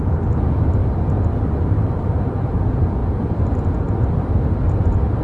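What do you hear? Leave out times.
A car driving along.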